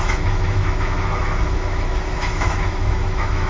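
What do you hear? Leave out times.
A steady low hum of kitchen machinery.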